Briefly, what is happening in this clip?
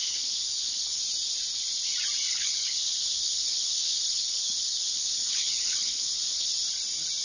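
Steady, high-pitched drone of an insect chorus in tropical forest.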